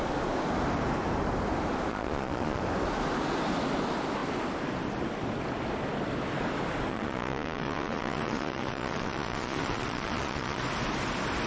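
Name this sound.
river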